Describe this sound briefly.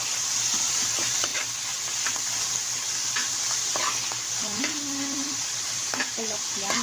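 Sliced chicken breast and mushrooms sizzling in oil in a frying pan, with a steady hiss, while a spatula stirs them, clicking and scraping against the pan now and then.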